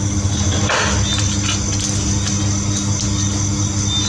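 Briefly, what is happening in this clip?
Origami paper crinkling and rustling as it is folded and tucked by hand.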